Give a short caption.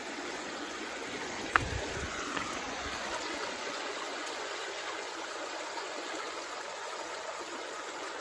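Shallow rocky creek trickling and gurgling steadily over stones, with a few short sharp clicks scattered through.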